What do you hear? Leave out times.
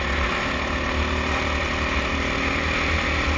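Honda-engined Sodi kart running at speed, recorded onboard. The engine note climbs slowly as it accelerates and drops back into the corners, several times over, under heavy low rumble and wind on the microphone.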